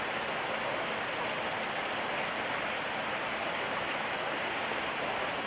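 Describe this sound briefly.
Steady rushing of running water, an even hiss that does not change.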